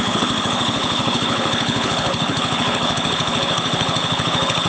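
Small garden tractor engine running steadily, with a rapid, even firing beat.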